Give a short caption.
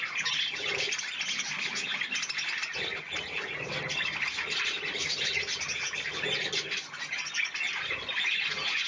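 A flock of budgerigars chattering and squawking all at once, a dense, unbroken warble of many birds calling together.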